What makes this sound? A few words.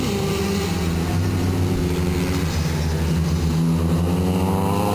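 motorcycle engine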